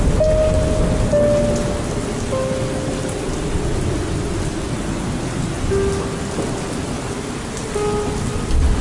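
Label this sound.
rain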